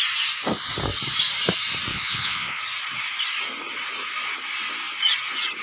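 A large flock of green parakeets calling all at once from a tree, a dense, unbroken chorus of high screeches. A few low thumps come in the first two seconds.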